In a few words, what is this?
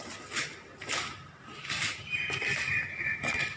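rustling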